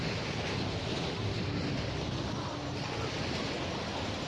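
Small waves breaking and washing up the shore in a steady wash of surf, with wind rumbling on the microphone.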